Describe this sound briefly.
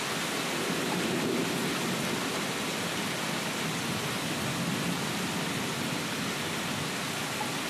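Steady rain falling hard, an even hiss throughout. Low rumbles of thunder swell and fade several times over it.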